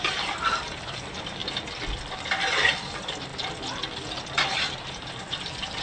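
Chicken, potato and soy–pineapple-juice braise simmering in a pot, a steady bubbling of liquid, with a few light knocks. A rooster crowing in the background ends just after the start.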